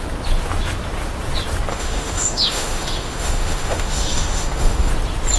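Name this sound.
bird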